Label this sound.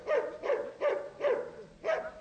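dog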